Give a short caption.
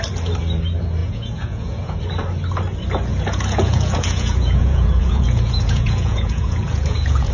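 An owl bathing in a metal basin of water, splashing in several irregular bouts as it dips and beats its wet wings in the water.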